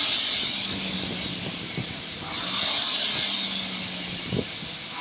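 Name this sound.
rowing machine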